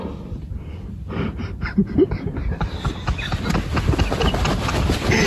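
Hunters shifting inside a fabric pop-up ground blind: clothing and blind fabric rustle with scattered small clicks, busier from about two and a half seconds in. Breathing runs under it, and there is a short breathy vocal sound near the end.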